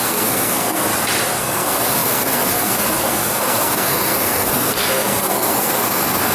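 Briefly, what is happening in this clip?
Air rowing machine's fan flywheel whooshing steadily as the rower pulls through continuous strokes, with a few faint clicks from the machine.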